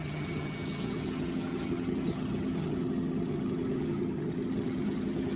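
Car engine idling steadily, just after being started.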